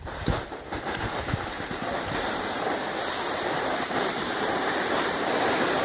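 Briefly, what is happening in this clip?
Snowboard sliding down groomed snow: a few knocks as it gets going.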